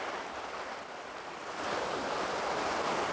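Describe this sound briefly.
Low sea waves breaking and washing over shallow sand.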